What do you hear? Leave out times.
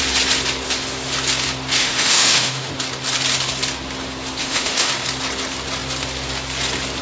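Masking paper rustling and blue painter's tape being pulled off the roll and pressed down, in several short crinkling bursts.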